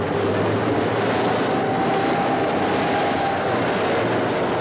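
Tank engine and tracks running, a loud steady rumble with a thin high whine that comes in about two seconds in and fades near the end.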